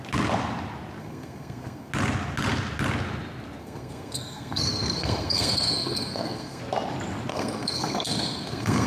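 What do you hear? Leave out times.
A basketball bouncing on a gym floor in irregular thuds during play.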